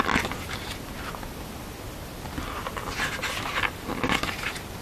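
Paper pages of an album photobook being turned by hand: a sharp page flick shortly after the start, a soft paper rustle around three seconds in, and another flick about a second later.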